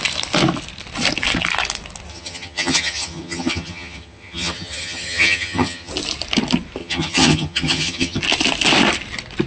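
Plastic courier mailer bag crinkling and tearing in irregular bursts as it is pulled open and a cardboard box is slid out of it. The loudest crackles come just under half a second in and about eight and a half seconds in, and the sound thins out near the end.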